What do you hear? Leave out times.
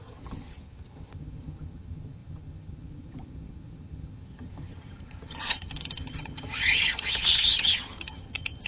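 A steady low rumble.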